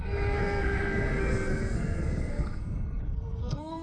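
A rider screams as the slingshot capsule is flung skyward: one long scream held on a steady pitch for nearly two seconds, then a rising cry near the end. Wind rumbles on the ride's microphone underneath.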